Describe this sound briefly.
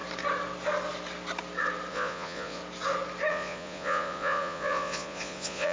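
A steady electrical hum.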